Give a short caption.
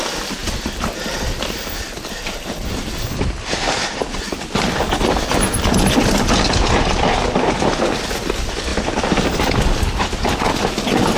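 Mountain bike descending a dirt trail, heard from a chest-mounted camera.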